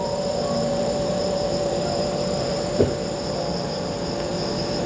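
Steady, high-pitched trilling of insects, with faint low steady tones beneath and a single soft click a little past the middle.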